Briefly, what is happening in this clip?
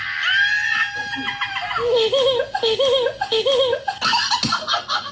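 A person laughing heartily: a long drawn-out note.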